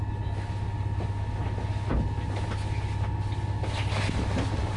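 Electric commuter train's traction motors heard from inside the carriage while running: a steady low drone with a constant whine over it, which stops near the end. There is a single thump about two seconds in.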